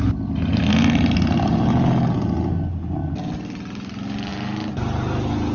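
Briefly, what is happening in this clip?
Vehicle engine running while driving, its pitch rising and falling.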